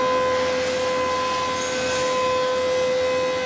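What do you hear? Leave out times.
HICAS HC2063 double-side wood planer running, its four-knife cutterheads giving a steady high whine over machine noise. Several times, rougher cutting noise rises briefly as boards feed through.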